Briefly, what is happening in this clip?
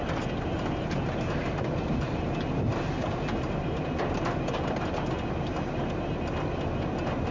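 Steady rumble of a vehicle heard from inside its cabin, with scattered sharp clicks and knocks.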